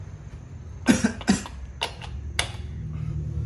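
A man coughs twice, then two sharp plastic clicks as a plug-in socket tester is pushed into a 13 A wall socket. A low hum builds near the end.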